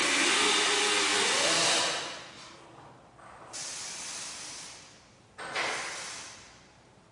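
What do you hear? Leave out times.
A small electric cutting tool cutting woven fiberglass cloth, giving a hissing whir over a steady hum.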